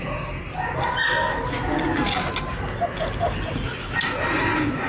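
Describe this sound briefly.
Birds calling over and over, short curved calls, with a few sharp clicks.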